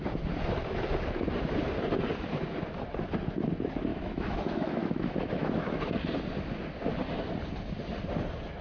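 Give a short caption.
Snowboard edges scraping over snow and ice during a run, heard through a GoPro's foam windscreen: a steady rough rush with many small clicks and knocks.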